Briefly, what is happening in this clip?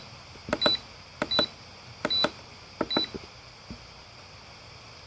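Eachine D800 LiPo charger giving a short high beep at each button press as its menus are stepped through, each with a soft button click. About thirty beeps come at an uneven pace, some in quick pairs or threes.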